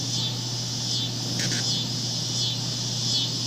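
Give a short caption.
Insect chorus outdoors.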